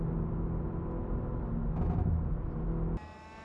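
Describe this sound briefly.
Hyundai Veloster N's turbocharged 2.0-litre four-cylinder engine running steadily at highway speed, heard from inside the cabin.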